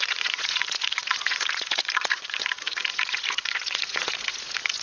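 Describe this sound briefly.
Whole sea fish frying in hot oil.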